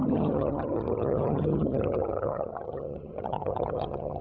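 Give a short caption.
An action camera is dunked into the sea on a pole.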